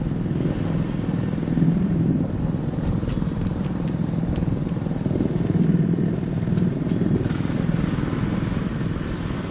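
Rotax 125 two-stroke kart engine idling steadily, heard close up from the kart itself while it sits stationary.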